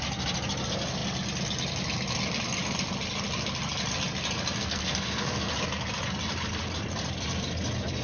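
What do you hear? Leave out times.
Classic muscle car engine idling steadily.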